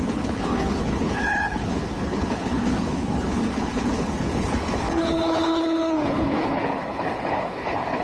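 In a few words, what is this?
train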